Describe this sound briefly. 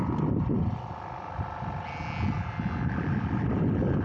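Gusty wind buffeting the microphone in uneven low rumbles, over a faint steady high hum.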